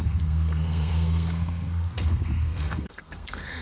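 A car engine idling: a steady low hum that wavers a little and cuts off about three seconds in.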